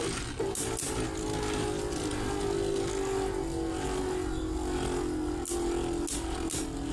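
Two Beyblade Burst spinning tops, Guilty Longinus and Roar Bahamut, whirring on a plastic stadium floor: a steady whir that slowly sinks in pitch as they lose speed. Sharp clacks of the tops striking come about half a second in and several times near the end.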